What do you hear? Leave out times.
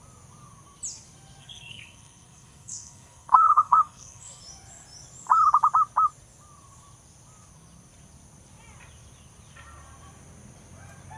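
Zebra dove calling.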